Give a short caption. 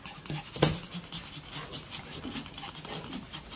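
Small dog panting steadily in quick, short breaths.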